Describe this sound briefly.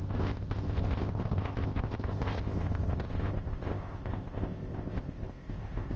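Heavy wind buffeting the microphone of an open tube-chassis car at road speed, with the car's engine droning steadily underneath.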